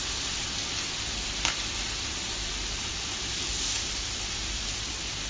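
Sliced pork belly and hot dogs sizzling on an electric grill plate: a steady hiss, with one short click about one and a half seconds in.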